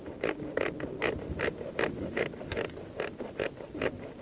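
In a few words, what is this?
clicks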